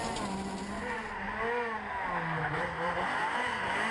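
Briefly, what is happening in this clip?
Renault Clio R3 Maxi rally car's 2.0-litre four-cylinder engine driven hard. It is heard first from inside the cabin, with revs rising and falling repeatedly through gear changes and braking.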